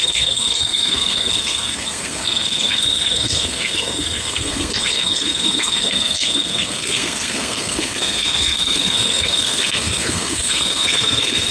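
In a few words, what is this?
cricket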